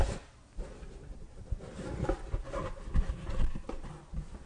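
Cardboard subscription box being opened by hand and its contents handled: irregular knocks and thumps with rustling between them, loudest about one and a half seconds in and again around three seconds.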